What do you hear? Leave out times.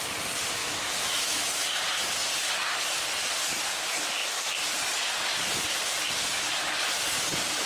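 Water spraying onto a compost pile to wet its layer of dry brown material: a steady hiss that starts and cuts off abruptly.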